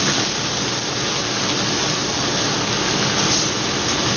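Bone-in pork chops sizzling steadily on a hot griddle plate, with a brief louder spell about three and a half seconds in.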